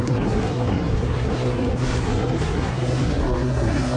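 Bass boat running across the water with a steady engine hum, heavy wind buffeting the microphone over it.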